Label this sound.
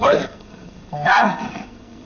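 dog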